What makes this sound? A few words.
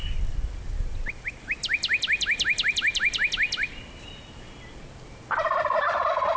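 wild turkey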